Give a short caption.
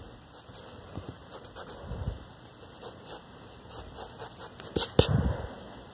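Pencil scratching on paper in short, faint strokes and taps.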